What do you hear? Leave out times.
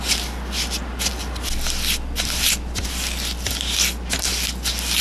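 Rubber spatula creaming softened butter and granulated sugar in a glass bowl.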